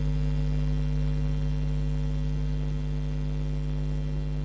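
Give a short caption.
Steady electrical mains hum: a low, even buzz that holds unchanged throughout.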